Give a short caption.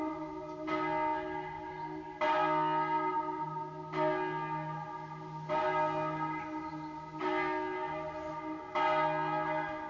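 A single large church bell, the 1,203 kg E-flat bell cast by Carlo Chiappani in 1906, swung full circle in the Tyrolean manner.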